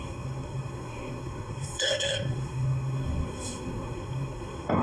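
Kitchenware clinking: a ringing clink about two seconds in and a single sharp click near the end, over a faint steady low hum.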